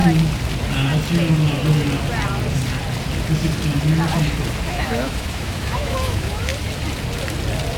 neoscenes: band medley near fountain
Prescott, AZ, USA